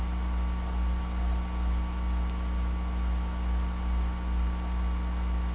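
A steady low hum with a slow, regular swell in level, joined by a few fainter steady tones higher up.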